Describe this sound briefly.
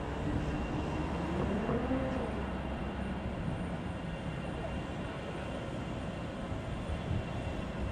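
Jet airliner engines running as the aircraft taxi, a steady rumble and whine.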